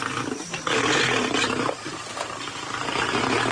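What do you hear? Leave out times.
Lions snarling and roaring in short, rough outbursts one after another, young males squabbling over their share of a wildebeest kill.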